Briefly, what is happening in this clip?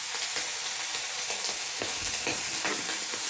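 Chopped smoked meats and sausage frying in a skillet: a steady sizzle, with scattered sharp ticks and pops throughout.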